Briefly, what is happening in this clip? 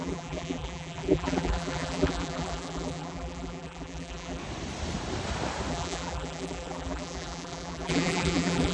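Sea surf breaking and washing over a pebble beach, surging in waves, with wind buffeting the microphone.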